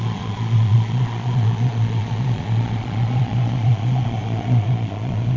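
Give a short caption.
Guangzhou Metro Line 21 train pulling out of the platform behind the screen doors: a steady low rumble.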